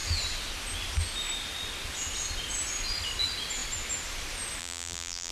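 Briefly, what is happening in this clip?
Small birds chirping over a light outdoor rumble.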